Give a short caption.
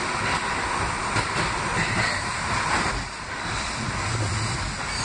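Interior of a moving R68A subway car: steady rumble and rattle of steel wheels on the rails.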